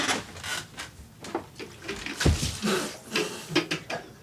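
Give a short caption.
Water splashing, and a wooden chair tipping over with a man onto a tile floor: scattered knocks, clatter and scuffling.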